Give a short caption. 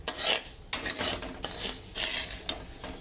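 Rice grains being roasted in a metal wok (kadai), stirred and scooped with a slotted metal spatula.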